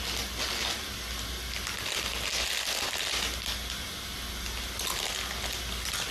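Shiny plastic snack wrapper crinkling in someone's hands as food is taken from it. The crackling comes in irregular bursts and is loudest around three seconds in.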